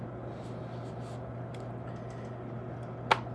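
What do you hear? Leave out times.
A man breathing hard in short puffs between push-ups, over a steady low hum.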